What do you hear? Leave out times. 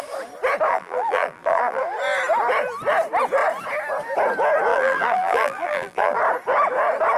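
A harnessed sled-dog team of huskies barking over and over as they wait to run.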